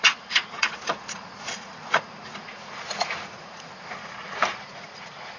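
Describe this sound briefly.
Scattered metallic clicks and knocks of a socket, extension and universal joint being worked onto a seized steering-rack mounting bolt. There are a few short, louder bursts.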